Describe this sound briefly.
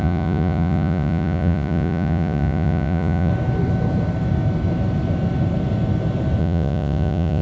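Cabin noise of a Boeing 777-300ER climbing after takeoff, heard from a window seat beside the wing: the GE90-115B turbofans at climb power and the rushing air make a steady, loud rumble, with a steady engine whine on top.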